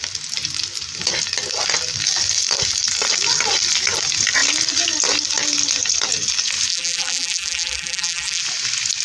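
Sliced onion and garlic sizzling in hot oil in a pan, with a spatula scraping and clicking against the pan as they are stirred, mostly in the first half.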